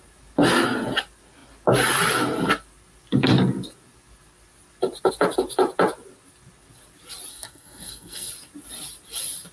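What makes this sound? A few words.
rubbing paper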